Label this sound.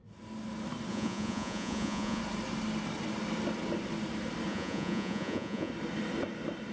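electric train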